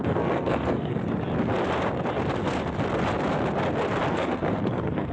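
Wind buffeting the microphone from a moving road vehicle, a loud steady rush mixed with road and engine noise.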